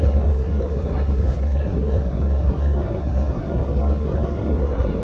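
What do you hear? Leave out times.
Alstom Citadis tram running on its rails, heard from inside the car: a loud, steady low rumble with a faint motor hum over it.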